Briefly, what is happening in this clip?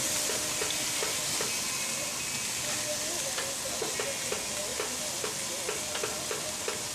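A steady hiss with quick runs of small clicks or chirps throughout.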